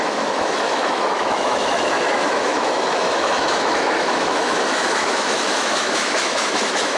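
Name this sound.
freight train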